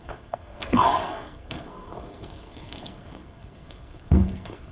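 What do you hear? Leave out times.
A person chewing roast chicken in a quiet room, with irregular sharp mouth smacks and clicks.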